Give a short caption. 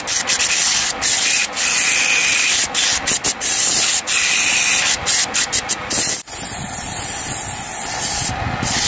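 Sandpaper pressed against a dry bamboo cup spinning on a wood lathe: a steady rubbing hiss over the running lathe, with frequent short breaks.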